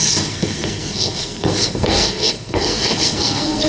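Chalk writing on a blackboard: faint scratching with a few short, sharp taps.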